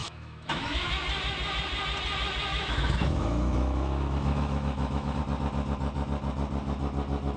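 A heat gun blows briefly, then a car's rotary engine is cranked for about two and a half seconds, catches, and settles into a steady, pulsing idle.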